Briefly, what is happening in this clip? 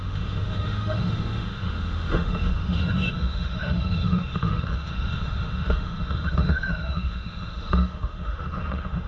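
Motorcycle engine running under heavy wind buffeting on the helmet-mounted microphone while riding.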